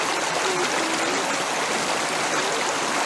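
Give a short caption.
River water flowing steadily, an even rushing of a stream.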